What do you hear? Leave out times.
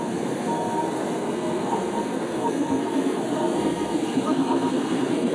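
Steady drone of a Beech UC-12F Huron's twin turboprop engines heard inside the cabin in flight.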